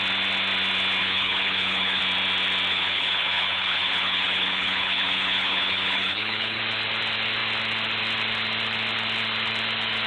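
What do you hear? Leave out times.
Super Cub LP radio-controlled model plane's electric motor and propeller, picked up by the onboard camera, running with a steady drone.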